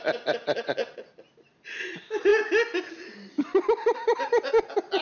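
Laughter: a run of quick, rhythmic ha-ha pulses that breaks off briefly about one and a half seconds in, then starts again and carries on.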